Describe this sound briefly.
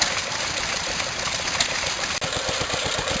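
Vintage single-cylinder stationary engines running one after another, each with a fast, even exhaust beat.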